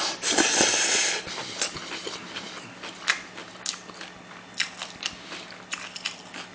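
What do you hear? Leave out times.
Close-miked wet chewing of a mouthful of thin wheat noodles (somyeon) with spicy whelk salad.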